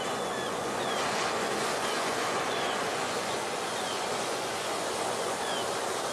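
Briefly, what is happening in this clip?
Ocean surf.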